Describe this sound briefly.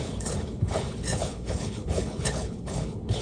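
Dry rolled oats, chia seeds and sweetener being stirred with a spatula in a glass mixing bowl.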